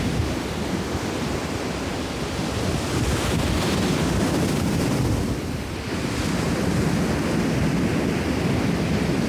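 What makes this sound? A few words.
ocean waves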